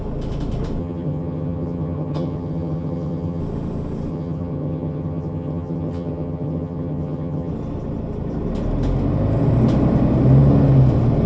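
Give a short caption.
Mercedes-Benz O 530 Citaro Facelift city bus engine pulling steadily.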